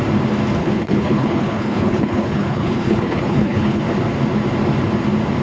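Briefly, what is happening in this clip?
Coleman TG9S gas furnace running steadily just after start-up with its burners lit: a constant hum over an even rush of air and flame.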